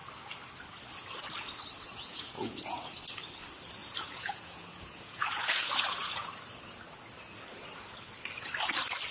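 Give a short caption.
Shallow pond water splashing and sloshing in several short bursts.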